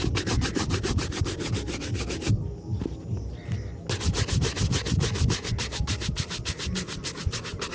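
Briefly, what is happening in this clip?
A bristle shoe-shine brush scrubbed rapidly back and forth over a shoe, a dry fast scratching.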